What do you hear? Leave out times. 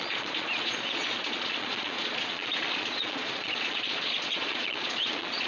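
Steady hiss of falling water, rain therapy over a caged green leafbird (cucak ijo).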